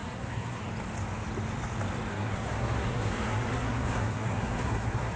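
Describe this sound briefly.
Motor yacht passing close by under power.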